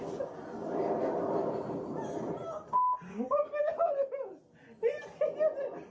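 A mouthful of water spluttered out through laughter, followed by short bursts of high-pitched laughing.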